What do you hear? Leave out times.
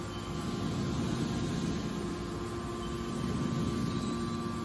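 Hydraulic scrap metal baler running through a baling cycle.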